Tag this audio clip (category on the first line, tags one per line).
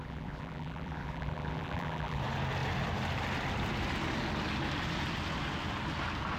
Sound effects > Vehicles
driving
combustionengine